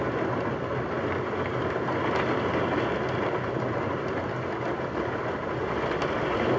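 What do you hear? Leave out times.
Steady rain falling.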